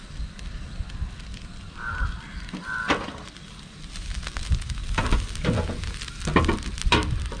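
Tilapia grilling in a grill basket over a hot coconut-shell fire: steady sizzling and fire noise, with sharp crackles and pops that become more frequent from about two and a half seconds in.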